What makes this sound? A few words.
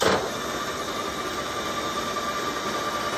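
lathe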